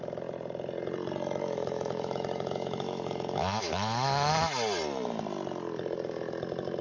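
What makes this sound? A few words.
chainsaw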